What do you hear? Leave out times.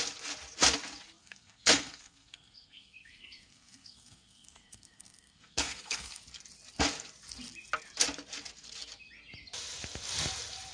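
Dry fuel clods knocking and crumbling as they are handled and dropped onto twigs in a pit tandoor.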